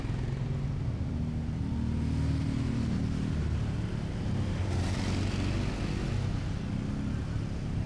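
Motorcycle engine running under way, heard from on the moving bike, with the revs rising about one to two seconds in. About five seconds in there is a brief rush of noise.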